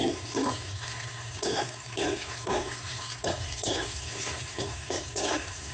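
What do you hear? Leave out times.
Sliced onion and aromatics sizzling in hot oil in a wok while being stir-fried, with frequent sharp clacks and scrapes of a metal spatula against the pan.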